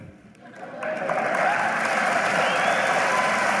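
Large audience applauding with laughter, swelling in about a second in and then holding steady.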